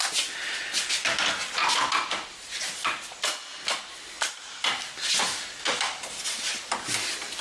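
Plastic front grille of a Land Rover Discovery 4 being handled and pushed into place on the front panel: irregular sharp clicks and knocks with a little rubbing as it is wiggled onto its locating pins.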